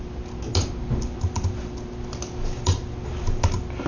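Typing on a computer keyboard: a handful of scattered keystrokes, with two sharper ones about a second in and near three seconds.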